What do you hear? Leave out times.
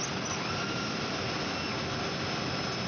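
De Havilland DHC-6 Twin Otter's twin Pratt & Whitney Canada PT6A turboprop engines and propellers running steadily, heard loud inside the cockpit.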